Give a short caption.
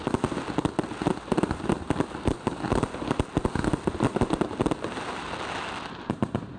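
Aerial fireworks going off. A few separate bangs come first.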